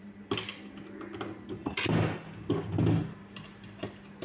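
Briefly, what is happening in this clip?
Screwdriver work on a sheet-metal hard-disk bracket: repeated small metallic clicks and ticks as screws are turned and small screws clink.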